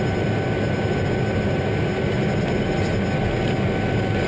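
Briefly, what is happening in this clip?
Cockpit noise of an Eclipse 500 twin-turbofan jet at takeoff power during the takeoff and initial climb: a steady engine whine over airflow noise.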